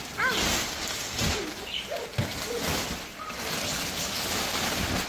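Thick plastic wrap rustling and crinkling as it is handled and pulled off a foam mattress, with a couple of sharp knocks about one and two seconds in.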